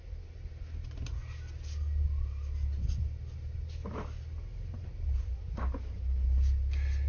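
A wrench working at tightly torqued bolts: a few sharp metallic clicks and knocks over a steady low rumble.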